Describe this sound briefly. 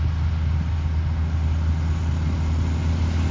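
Komatsu D53P crawler bulldozer's diesel engine running steadily under load as the dozer pushes soil, a strong low drone.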